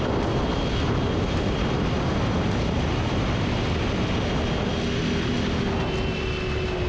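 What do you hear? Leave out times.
Electric boat motor running at speed with a steady whine, over the rush of water and wind noise.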